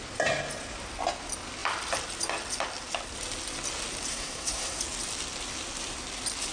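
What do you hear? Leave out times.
Wooden spatula stirring mashed boiled potato into sizzling fried onions and spices in a non-stick frying pan.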